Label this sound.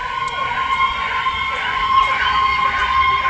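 siren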